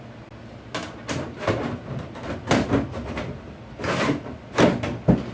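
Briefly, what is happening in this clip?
Irregular sharp plastic clicks, knocks and scrapes as a plastic vent panel is pushed and worked into its frame on the back of a portable air conditioner, in bunches with short pauses between.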